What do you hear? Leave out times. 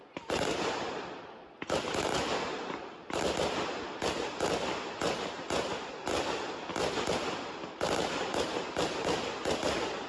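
Fireworks display.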